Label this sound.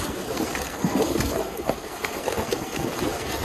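fish splashing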